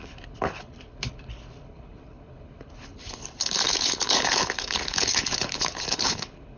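A foil wrapper of a Panini Select basketball card pack crinkling and tearing as it is ripped open, for nearly three seconds around the middle, after a few light clicks.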